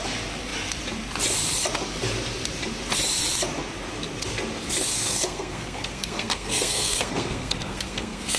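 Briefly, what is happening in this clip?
Automatic rotary ice-cream cup filling machine running: a steady mechanical clatter.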